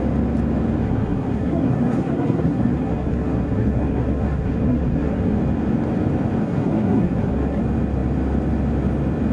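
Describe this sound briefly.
Airbus A319 in its climb after take-off, heard inside the cabin over the wing: engines and airflow making a steady rushing noise with a constant low hum.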